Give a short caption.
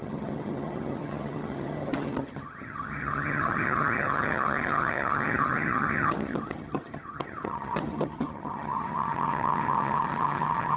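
Fireworks display: shells bursting with sharp bangs, mixed with fast warbling shrieks and several rising whistles from whistling fireworks.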